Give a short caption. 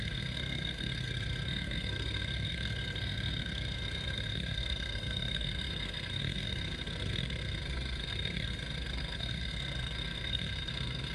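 Seagate ST3491A 427 MB IDE hard drive under a continuous seek test: its head actuator chatters in a rapid, unbroken stream of seeks sweeping back and forth across the platters, over a steady high whine from the spinning drive.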